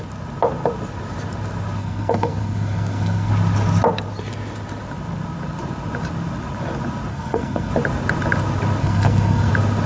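Light metallic clicks and taps as a Cummins engine oil pump's rotor is rocked by hand to check its clearance, with a louder knock about three and a half seconds in. There is a steady low hum underneath. The knocks are slight because this pump has little play, about a quarter of the movement of the sloppy aftermarket pumps.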